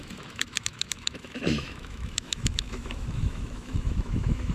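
Mountain bike riding over a dirt trail: irregular sharp clicks and rattles from the bike, a short falling tone just under two seconds in, and a low rumble of tyres and wind on the microphone that builds through the second half.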